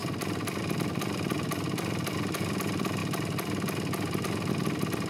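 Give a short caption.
Kawasaki dual-sport motorcycle engine running after a warm start, idling with the engine speed rising and falling under the throttle.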